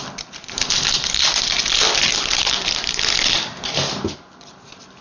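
Shiny foil wrapper of a hockey card pack being torn open and crinkled, a dense crackling that stops about four seconds in.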